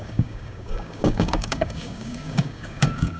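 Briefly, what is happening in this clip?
A small trimaran under way on choppy water.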